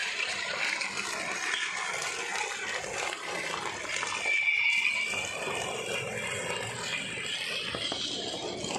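Glass liquor bottles crackling and crunching as a road roller's steel roll crushes them, a dense run of small breaks and grinding. A brief high squeal sounds about halfway through.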